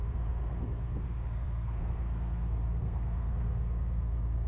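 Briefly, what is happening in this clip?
Wooden passenger ferry's diesel engine running steadily under way, a loud low drone that holds even throughout.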